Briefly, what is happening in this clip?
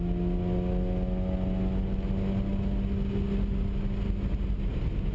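Mazda RX-7's two-rotor rotary engine heard from inside the cabin, pulling hard on track.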